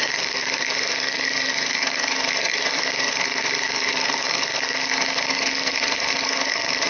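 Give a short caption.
Bowman PW201 model stationary steam engine running steadily on live steam, a constant mechanical run with an even steam hiss over it.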